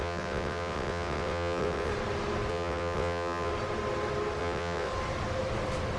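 Trolleybus running steadily through a road tunnel, heard from inside the front of the bus. A constant low rumble of tyres and road carries a steady whine from the electric drive.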